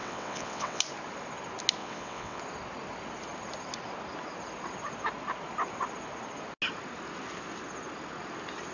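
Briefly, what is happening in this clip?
Dry twigs and sticks snapping with sharp cracks as they are broken and laid for a small wood fire, over a steady hiss.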